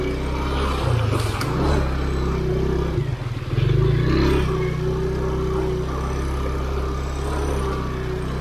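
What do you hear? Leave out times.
Off-road motorcycle engine running under load, its pitch rising and falling over and over as the throttle opens and closes, with scattered knocks.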